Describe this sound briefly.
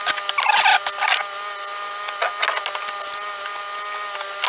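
Bricklaying by hand: a steel trowel scraping and clinking against mortar and old bricks, and bricks being set and tapped into place, in irregular sharp taps and short scrapes. A steady faint whine runs underneath.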